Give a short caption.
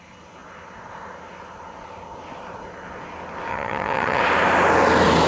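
A vehicle passing by.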